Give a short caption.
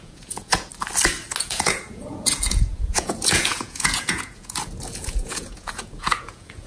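Hands handling slime tubs and clay.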